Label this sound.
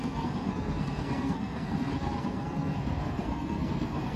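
train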